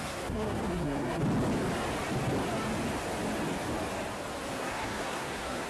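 Heavy storm rain pouring down: a loud, steady rush of noise, with a deeper rumble rising about half a second in and easing off over the next couple of seconds.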